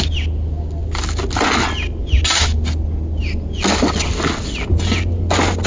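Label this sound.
spade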